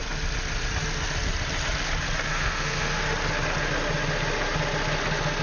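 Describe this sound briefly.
Ford Zetec S's engine running steadily after it has spun a bearing shell.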